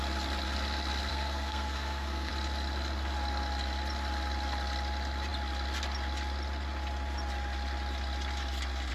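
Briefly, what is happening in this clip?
Massey Ferguson 1250 tractor's six-cylinder diesel engine running steadily under load while pulling a four-furrow reversible plough.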